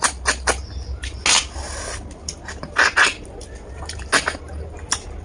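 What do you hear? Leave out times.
Eating cooked snails.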